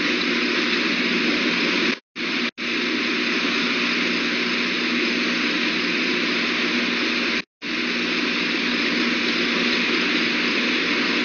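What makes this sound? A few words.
ambient noise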